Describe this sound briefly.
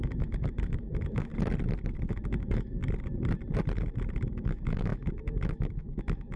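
Road traffic on a city street: a motor vehicle's engine running close by.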